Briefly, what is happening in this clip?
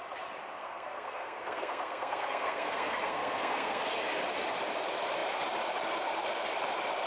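Meter-gauge intercity train passing close by, hauled by an EMD GT18LA-2 diesel-electric locomotive.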